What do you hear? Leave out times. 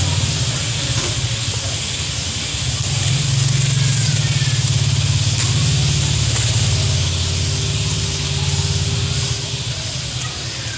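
Chickens foraging in dry leaf litter.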